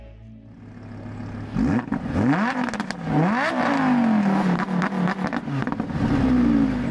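Audi R8 V10 Plus's 5.2-litre V10 through its sports exhaust, revved while standing: three quick blips of the throttle, the last the highest, then the revs fall slowly back to a steady idle. Crackles and pops come from the exhaust around the peaks and as the revs drop.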